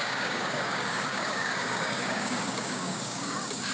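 3½-inch gauge live steam model of an LMS Stanier 8F 2-8-0 locomotive running past on its track, a steady rushing hiss.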